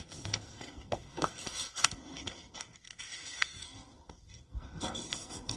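Sheets of card stock rustling and sliding as they are picked up and folded in half by hand, with a few light clicks and taps.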